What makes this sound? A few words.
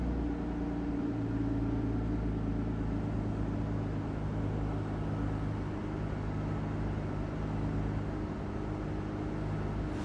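car engine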